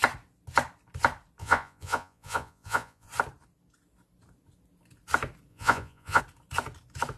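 Chef's knife cutting Korean radish into thin strips on a wooden cutting board: sharp knocks of the blade on the board, about two a second. The chopping stops for about a second and a half midway, then carries on at the same pace.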